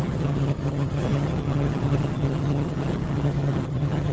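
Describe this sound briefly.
Cabin sound of a SOCATA TB-20's six-cylinder Lycoming engine and propeller running steadily in flight, with airflow rushing past the cabin.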